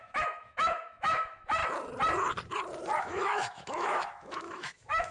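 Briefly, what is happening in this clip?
Aggressive dog barking, loud and fast, in runs of rapid barks broken by a few short gaps.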